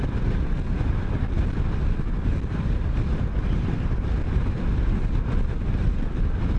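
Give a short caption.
Steady, loud rush of wind and road noise from riding a maxi-scooter at highway speed, a dense low rumble without letup.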